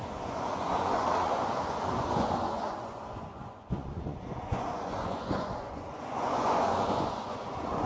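Cars passing at motorway speed, their tyre and engine noise swelling and fading as each goes by, loudest about half a second in and again near the end. Wind buffets the microphone with an uneven low rumble.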